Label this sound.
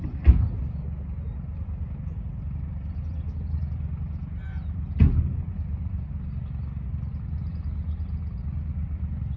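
thump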